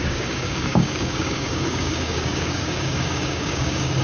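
Steady hiss of moving water in an aquaponics fish tank, with one brief click about a second in.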